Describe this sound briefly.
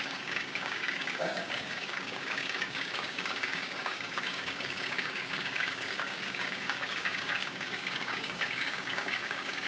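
Chicken fritters shallow-frying in hot oil in a skillet: a steady, dense crackling sizzle.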